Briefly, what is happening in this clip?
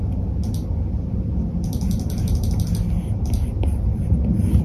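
Apple Pencil's plastic tip tapping and scratching across an iPad's glass screen as sketch strokes are drawn.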